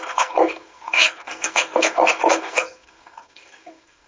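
A raw potato being slid back and forth over the blade of a plastic mandoline-style vegetable slicer, cutting thin chip slices: a quick run of short scraping strokes that stops about three seconds in.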